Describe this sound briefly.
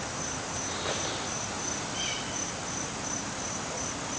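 Crickets chirping in a steady, fast, high-pitched pulse.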